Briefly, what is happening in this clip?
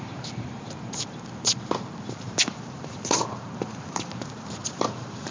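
Tennis ball struck by a racket and bouncing on a hard court: a series of sharp pops and knocks.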